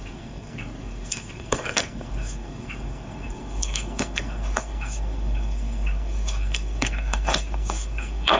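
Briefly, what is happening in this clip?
Tarot cards being handled and turned over one at a time: faint scattered clicks and short rubs of card against card.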